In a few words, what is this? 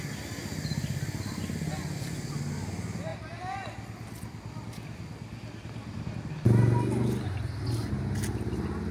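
vehicle engine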